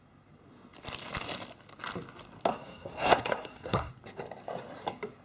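Cardboard inner packaging of a mobile phone box being opened and handled by hand: irregular rustling and crackling that starts about a second in.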